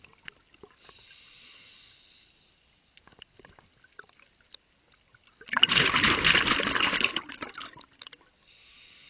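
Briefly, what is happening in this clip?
A scuba diver breathing through a regulator underwater: a quieter hiss on each inhale.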